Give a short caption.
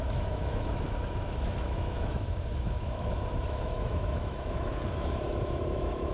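BMW R1100RT's boxer twin engine running with the bike under way, mixed with heavy wind and road noise on the bike-mounted microphone, and a faint steady whine over it.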